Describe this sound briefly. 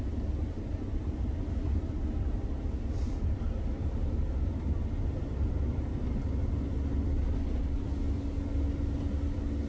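Car driving on a wet motorway, heard from inside the cabin: a steady low rumble of engine and tyres with the hiss of water spray off the road.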